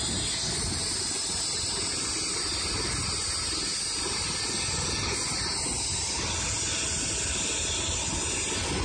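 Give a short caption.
Eurocopter EC135 air-ambulance helicopter running on the ground, a steady high turbine whine over a low rumble.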